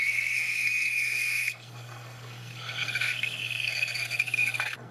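Espresso machine's steam wand steaming milk: a loud hiss with a high, steady squealing tone. It drops away after about a second and a half, comes back strongly about three seconds in and cuts off shortly before the end, over a low steady hum.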